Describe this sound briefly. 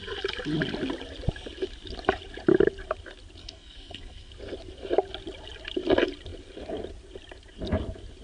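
Water sounds picked up by a camera filming underwater: a muffled wash of moving water and bubbling, with irregular pops and clicks.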